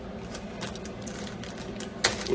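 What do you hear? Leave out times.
Plastic bag of baby carrots crinkling and rustling as hands work it open.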